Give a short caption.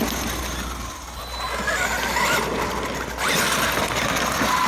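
Traxxas X-Maxx 8S RC monster truck's brushless electric motor whining and its tyres rushing over asphalt in four bursts of driving, run with one tire blown wide open.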